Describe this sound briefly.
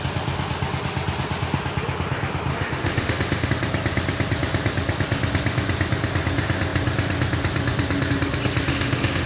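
A small stationary engine running steadily with an even, rapid pulse.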